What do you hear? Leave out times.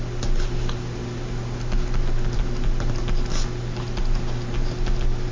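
Stylus writing on a pen tablet: light, irregular taps and scratches of the pen tip as words are handwritten, over a steady low electrical hum.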